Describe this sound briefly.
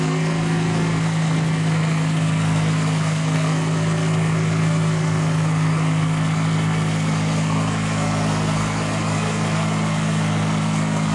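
The 18 hp Briggs & Stratton horizontal twin of a Sears/Roper GT18 garden tractor running steadily under load, driving a 42-inch shaft-driven snowblower that is throwing snow.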